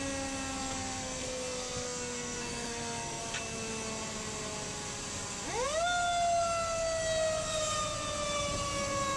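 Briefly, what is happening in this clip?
Fire engine siren heard from inside the cab.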